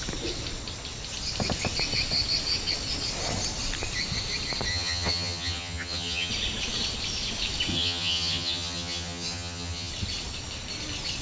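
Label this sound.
wildlife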